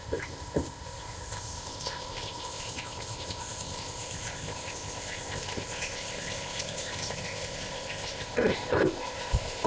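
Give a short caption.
Chopped tomatoes tipped off a plate into a pot of onions frying in oil: a soft, steady sizzle.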